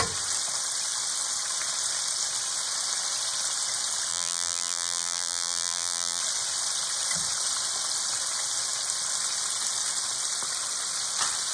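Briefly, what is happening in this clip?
Battered chicken pieces deep-frying in hot oil, a steady crackling sizzle.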